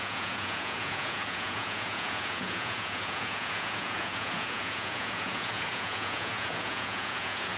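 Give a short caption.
Steady rush of running water, even throughout, with a faint low hum underneath.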